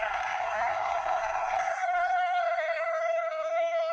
Banshee Scream Monster
Woman scream with some pitch filters and room reverb
squeal, yell, banshee, woman, ghost, cry, haunting, scream, pain, shriek, monstrous, torment, agony, monster, evil, schrill, haunted, anger, screech